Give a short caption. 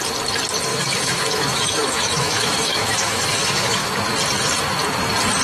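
Antifreeze poured from a plastic jug into a car's plastic coolant expansion tank while the cooling system is being filled.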